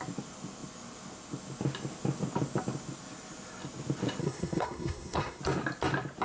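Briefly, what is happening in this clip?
Pliers and small metal parts clinking and scraping against the oil pump in a Saab B234 engine's timing cover.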